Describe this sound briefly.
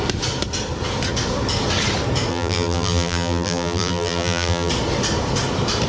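Steady mechanical clatter: machinery running with a dense rattle of many irregular clicks.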